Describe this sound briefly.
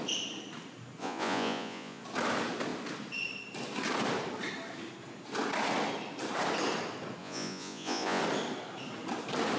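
Squash rally.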